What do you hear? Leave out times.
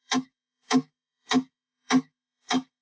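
Wooden mechanical metronome ticking at 100 beats per minute.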